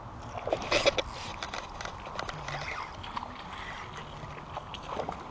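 A splash about a second in as a bass strikes a small topwater walking bait, followed by scattered faint clicks as the hooked fish is fought on a spinning rod.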